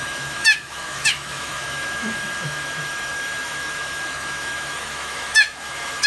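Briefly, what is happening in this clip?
Hair dryer blowing steadily with a constant high whine, as if drying a dog's fur. About five brief sharp downward-sliding squeaks cut in over it: one early.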